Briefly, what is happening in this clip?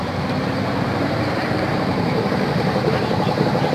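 V8 engines of classic muscle cars running at low speed as they roll past one after another.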